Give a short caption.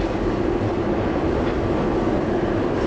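PATCO subway train heard from inside the car, running at speed with a steady rumble and a steady whine.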